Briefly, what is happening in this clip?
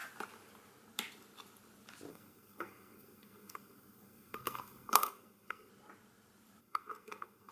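Hands handling a Revue CX 325 Super 8 camera: scattered small clicks and taps of its plastic parts and a screw cap on the grip.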